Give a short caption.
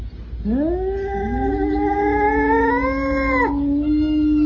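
Two cats yowling at each other in a standoff: long, drawn-out caterwauls that overlap and waver in pitch.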